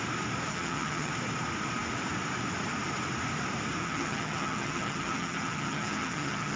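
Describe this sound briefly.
Muddy floodwater pouring over a weir into a churning pool: a steady, unbroken rush of water.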